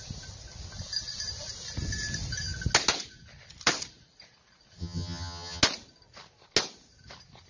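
Shotgun shots fired at a flushed game bird by several hunters: a volley of about four sharp shots, starting about two and a half seconds in and spread over roughly four seconds.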